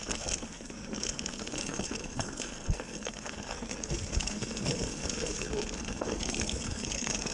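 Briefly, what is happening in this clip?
Mountain bike rolling fast over a leaf-strewn dirt trail: tyres rushing through dry leaves and the bike rattling and knocking over bumps, with wind rumbling on the camera microphone.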